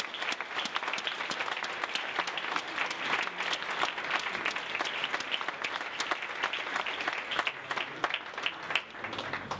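Audience applauding: dense, steady clapping from a roomful of people that stops near the end.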